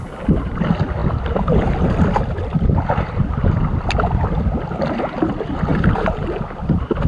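Splashing water as a hooked shark thrashes at the surface beside the boat, with irregular splashes and knocks over a steady low rumble of wind on the microphone and the boat.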